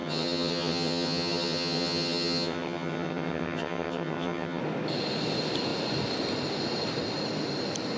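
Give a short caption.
JR KiHa 40 diesel railcar moving slowly over yard track, its wheels squealing high and shrill.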